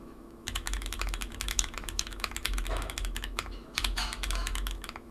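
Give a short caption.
Continuous fast typing on a foam-dampened 65% custom mechanical keyboard (Think6.5 v2, FR4 plate, JWK Dogikon switches lubed with Krytox 205g0), giving a steady stream of key clacks.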